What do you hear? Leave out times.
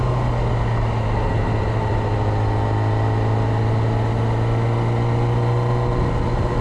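Yamaha YZF-R6 sport bike's inline-four engine, heard from the bike.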